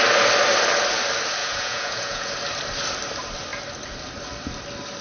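Hennessy cognac sizzling in a hot pot just after being poured in. The hiss fades steadily as the pot cools under the liquid.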